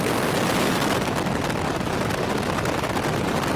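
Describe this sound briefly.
Wind buffeting a camera microphone on a tandem skydive: rushing air at the aircraft's open door.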